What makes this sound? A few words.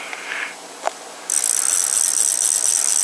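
fly reel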